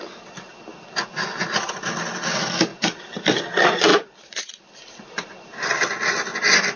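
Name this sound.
hand tools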